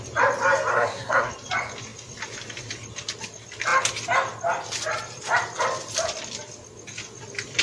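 A dog barking in two bouts of several quick barks, the first about half a second in and the second about four seconds in, over a steady low hum.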